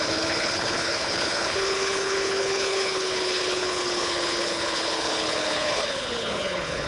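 Electric hand mixer running on high speed, its beaters whipping heavy cream into a cream cheese mixture until it doubles in volume. The steady motor whine steps up in pitch about one and a half seconds in and winds down in pitch near the end as the mixer is switched off.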